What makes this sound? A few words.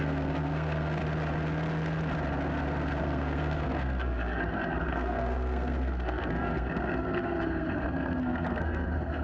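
ATV engine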